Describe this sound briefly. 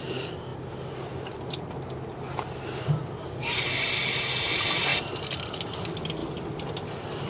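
Faucet water running and splashing over hands and a small cup of fish pieces being rinsed at a fish-cleaning sink.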